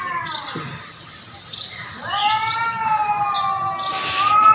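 A cat yowling at a rival in a standoff. A long wail slides down in pitch and fades about half a second in. After a short pause, a second long wail starts about two seconds in, rises slightly and is held.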